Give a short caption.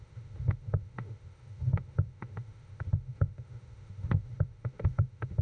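Pedal-driven kayak moving through calm water.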